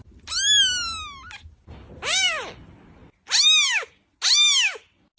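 Young white kitten mewing, about five high cries in a row with short gaps. The first two fall in pitch and the later three rise and fall. A rougher, noisier sound cuts in right at the end.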